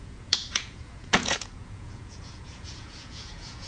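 Two sharp clicks about half a second in, then a short louder burst as a cosmetic lotion bottle is handled. After that comes faint rubbing of body illuminator lotion into the skin of an arm.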